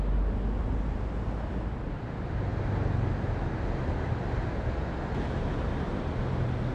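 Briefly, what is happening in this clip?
Steady rushing noise of the Adige river running high and fast in flood.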